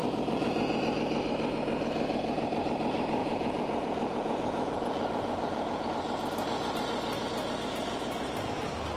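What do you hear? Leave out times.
RC model Scania truck's engine sound module playing a diesel engine running steadily.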